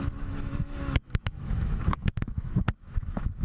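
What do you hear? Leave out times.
Dirt bike engine revving hard, its pitch climbing and dropping again and again as the rider works the throttle through the track. Wind rumble and frequent sharp knocks on the chest-mounted camera sound throughout.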